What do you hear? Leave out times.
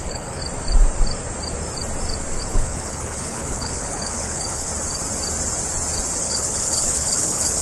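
Crickets and other insects chirping steadily: a high continuous buzz.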